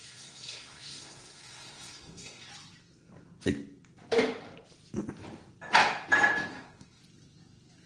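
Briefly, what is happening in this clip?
Water running from a kitchen tap into a sink while something is washed by hand, a steady hiss for most of the time.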